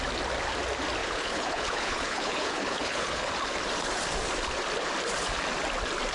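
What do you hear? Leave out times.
A small river's water running steadily with an even hiss.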